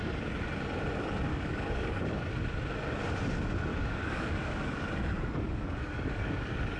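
Motorcycle riding at speed: steady wind buffeting on the microphone over engine and road noise.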